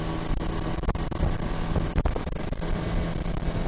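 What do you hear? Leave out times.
50 HP Mercury CommandThrust four-stroke outboard driving a small powerboat at speed, heard from on board with wind and water noise underneath.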